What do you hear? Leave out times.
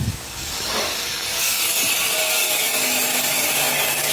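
A steel plastering trowel scraping and smoothing a skim coat of finishing plaster over a concrete wall.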